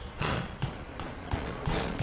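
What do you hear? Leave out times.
Pestle pounding pieces of galangal in a mortar, bruising them (geprek) to release their aroma for the curry.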